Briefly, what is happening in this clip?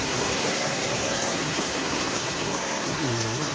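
Heavy rain falling steadily on a paved street, a constant even hiss.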